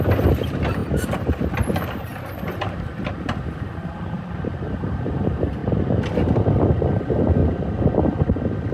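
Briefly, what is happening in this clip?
Hitachi mini-excavator's diesel engine running steadily while the machine turns on its tracks and works its boom and bucket, with frequent metallic clanks and rattles from the moving parts.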